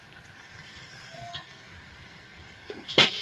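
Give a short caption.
French fries tossed in a steel bowl.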